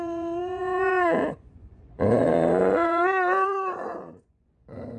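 Pit bull howling three times: a long steady howl, a second, louder one that rises at its start and then wavers, and a fainter third howl near the end.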